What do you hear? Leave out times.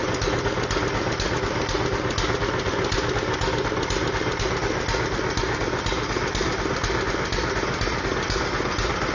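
1916 International Harvester Mogul CZ 2.5 hp stationary engine running unloaded at about 500 rpm, freshly brought back to life.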